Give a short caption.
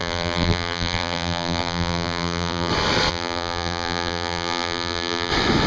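Paramotor engine and propeller running, the pitch rising and falling with the throttle, mixed with wind rushing over the microphone.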